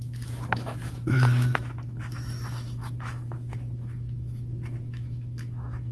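Light clicks, taps and rubbing of a plastic refrigerator defrost drain hose being handled and pushed onto its fitting, over a steady low hum. A brief grunt comes about a second in.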